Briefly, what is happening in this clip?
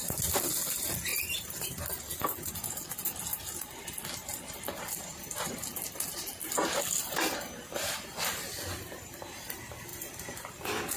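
Paratha cooking on a nonstick tawa: soft taps and scrapes of a silicone spatula pressing the dough against the pan.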